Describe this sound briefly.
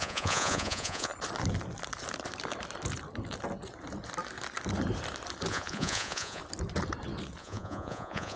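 Plastic packs of frozen bait crinkling and rustling as they are handled, with scattered small clicks and knocks.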